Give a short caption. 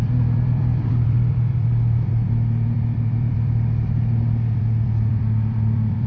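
Yamaha MT-09 SP's inline three-cylinder engine heard from the rider's seat while riding, its note sagging slowly.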